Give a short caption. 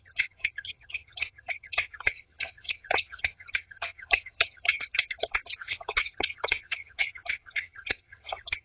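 Cat chewing raw beef slices, close-miked.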